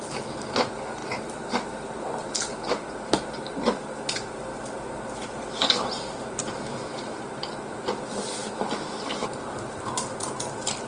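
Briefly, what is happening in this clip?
Close-up wet chewing and mouth smacking of a man eating a katsudon of fried pork cutlet with egg over rice: a steady run of short smacks and clicks.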